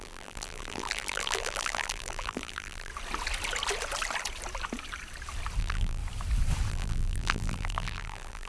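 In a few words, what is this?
kayak paddle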